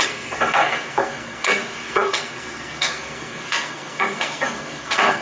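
Spatula knocking and scraping against a frying pan while stirring sliced mushrooms and capsicum: irregular sharp taps, two or three a second.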